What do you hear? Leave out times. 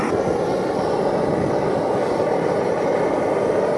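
Blowtorch flame burning steadily as it scorches the surface of an oak board black.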